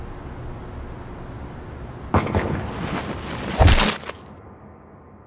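A low steady rumble, then a sharp crack about two seconds in, followed by a rising noisy rush and a loud, heavy boom about a second later. The boom is the loudest sound, and the sound then cuts off abruptly.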